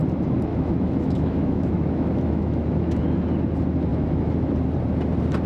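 Passenger airliner cabin noise in flight: a steady, even rumble of engines and rushing air, deep and unbroken.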